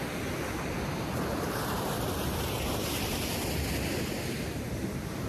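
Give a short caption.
Ocean surf washing and breaking on the beach, with wind buffeting the microphone.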